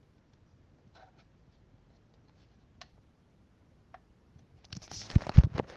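Handling noise as a hand-held power bank and the recording device are moved over a desk. A few faint scattered clicks come first. Near the end there is a louder burst of rubbing noise with two dull knocks.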